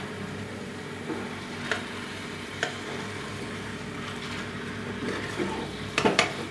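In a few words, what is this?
frying pan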